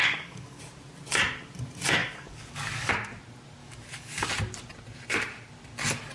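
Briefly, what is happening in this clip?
Kitchen prep sounds.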